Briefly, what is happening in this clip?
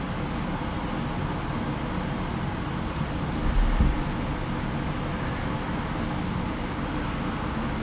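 Steady background hiss of room noise.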